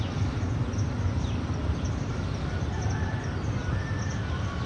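A steady low rumble with birds chirping and calling over it, including a couple of held whistled notes near the end.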